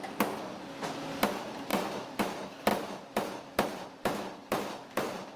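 Hammer blows on a steel car hood panel, hammering in a dent. About eleven evenly paced strikes come roughly two a second, each with a short metallic ring.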